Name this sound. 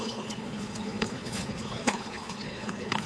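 tennis ball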